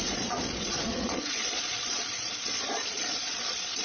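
Spice paste and vegetable stems sizzling in oil in a wok, with a steady hiss and soft scrapes of a spatula stirring against the pan: the masala is being fried down until the oil separates.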